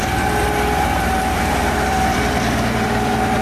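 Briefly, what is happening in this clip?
Railway snow-blower plow running: a steady noise of its engine and snow-throwing blowers that grows louder as it approaches and passes close.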